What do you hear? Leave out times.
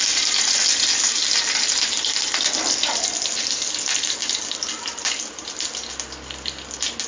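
Mustard seeds and curry leaves sizzling and crackling in hot oil in a small pan, the tempering for coconut chutney.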